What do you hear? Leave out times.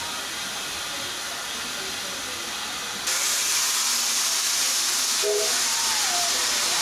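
Steam locomotive standing at a platform with steam hissing off it steadily.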